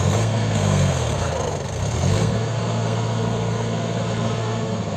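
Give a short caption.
Mahindra 575 DI tractor's four-cylinder diesel engine running.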